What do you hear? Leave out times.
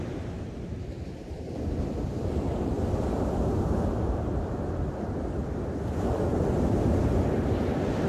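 Ocean surf breaking and washing up a sandy beach, a steady rushing that swells and eases with the waves.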